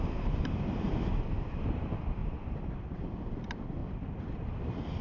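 Loud, steady wind noise buffeting a GoPro's microphone in paraglider flight, with two small ticks about a half and three and a half seconds in.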